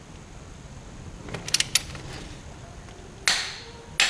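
Click-type torque wrench on an ARP head stud nut of a Mitsubishi 4G63 engine, clicking as it reaches its set torque (a first pass to 95 N·m). A few faint light clicks, then two sharp metallic clicks with a short ring about half a second apart near the end, the first the loudest.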